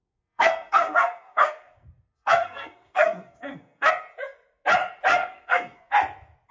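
Young black-and-white dog barking at a cat: about fifteen short, high-pitched barks in quick runs of two to four, starting just under half a second in.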